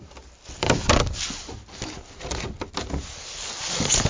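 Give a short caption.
Irregular rustling and crackling with scattered knocks from close handling of the recording phone and rummaging through dry leaves.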